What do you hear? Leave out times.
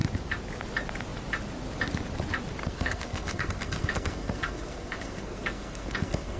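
Chinese dwarf hamster chewing a crisp green leaf.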